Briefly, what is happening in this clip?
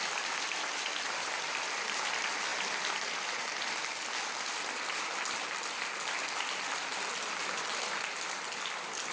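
Large audience applauding, steady and full.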